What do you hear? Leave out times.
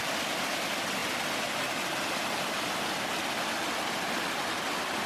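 Small alpine mountain stream cascading down a rocky channel: a steady rush of falling water.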